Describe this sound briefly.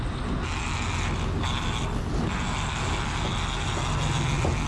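Boat engine running steadily, with several short bursts of hissing noise over it.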